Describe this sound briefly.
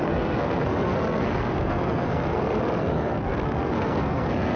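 Loud, steady wind rush on the microphone of a camera travelling on a moving motorcycle, mixed with the motorcycle's engine and road noise.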